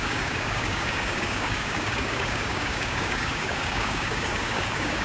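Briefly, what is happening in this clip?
Heavy mountain stream running: a steady, even rush of water that does not change.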